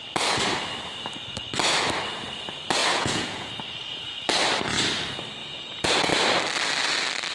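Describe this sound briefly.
Aerial fireworks bursting overhead.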